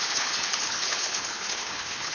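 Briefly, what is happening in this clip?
N gauge model train running along the track: a whirring rattle of small wheels on the rails and the locomotive's motor. It grows louder as the train comes closer.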